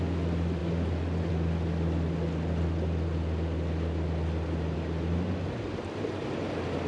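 Outboard motor pushing an aluminium fishing boat at steady speed, a low, even hum under the rush of wind and water along the hull. The motor's hum drops away near the end, leaving the water and wind noise.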